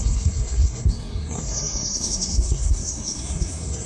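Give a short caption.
Small birds chirping.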